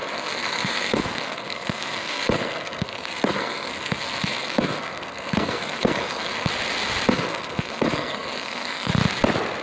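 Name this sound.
firework cake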